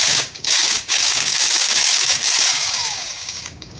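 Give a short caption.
Power drill with a 5 mm Allen bit backing out the bolts of the cam-chain guide on an ATV engine case. It runs in a string of short and longer bursts, and after several of them the motor's whine falls away as it spins down.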